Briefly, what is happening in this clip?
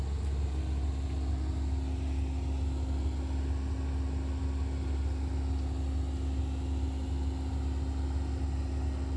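Komatsu hydraulic excavator's diesel engine running steadily while loading stone into a dump truck.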